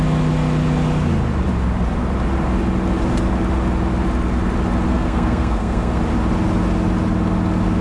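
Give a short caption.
Turbocharged LS6 V8 in a Porsche 914, heard from inside the cabin while accelerating: the engine note rises and falls several times as the revs climb and drop.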